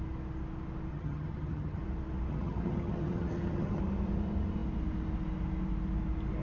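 Steady low rumble with a constant hum inside a car's cabin, typical of the car idling.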